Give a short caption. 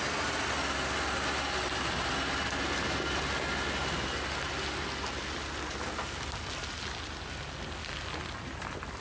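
John Deere tractor's diesel engine working steadily as it pulls a trailer through deep mud.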